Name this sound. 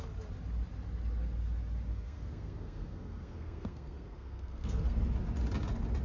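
bus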